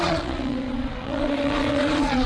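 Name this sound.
motorcycle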